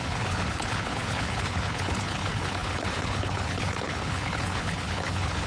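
Heavy rain falling steadily on the shelter's tarp and plastic sheeting, a constant hiss with scattered sharper ticks of single drops.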